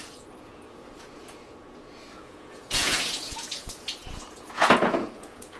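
Water from a kitchen sink faucet, stopping just after the start, then two short splashing gushes of water into the sink, about two and a half and four and a half seconds in.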